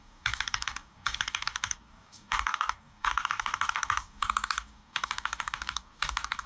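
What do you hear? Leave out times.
Rakk Pirah Plus mechanical keyboard with Gateron Mountain Top switches being typed on, giving a poppy clack on each keystroke.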